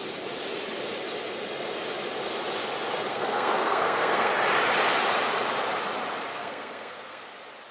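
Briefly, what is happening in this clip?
Ocean surf.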